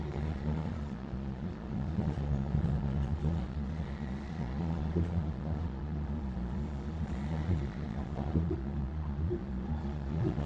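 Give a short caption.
Jubilee line 1996 Tube stock train running at about 50 mph, heard from inside the carriage: a steady, dense wheel-and-rail rumble with a few faint steady tones over it and occasional clicks.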